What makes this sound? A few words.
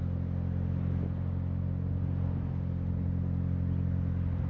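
car engine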